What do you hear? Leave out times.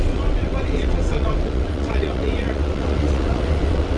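Interior noise from the upper deck of a moving double-decker bus: a steady low engine rumble with road noise.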